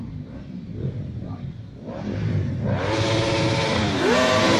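A group of motorcycles approaching, their engines revving with the pitch rising and falling, getting louder about halfway through as the bikes draw near.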